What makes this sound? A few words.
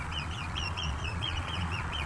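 shorebird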